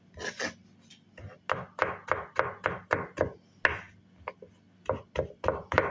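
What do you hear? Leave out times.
Chef's knife dicing raw potato on a cutting board.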